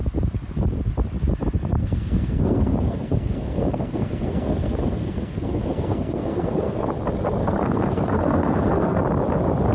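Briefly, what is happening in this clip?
Wind buffeting the microphone in gusts, over small estuary waves lapping on a sandy shore.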